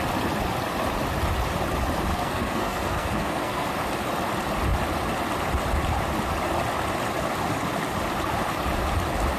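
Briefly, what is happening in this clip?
Mountain stream running over rocks and small cascades: a steady rush of water.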